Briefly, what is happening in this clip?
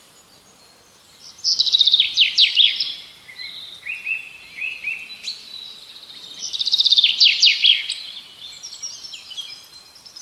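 Birds chirping.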